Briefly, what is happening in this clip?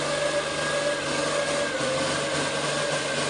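Mitsubishi Fuso truck's diesel engine labouring under a heavy load of oil palm fruit bunches, pulling slowly and steadily with a constant whine over the engine note as the truck comes close and passes.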